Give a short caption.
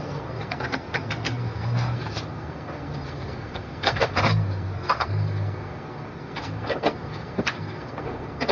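Metal hand tools and parts clinking and knocking.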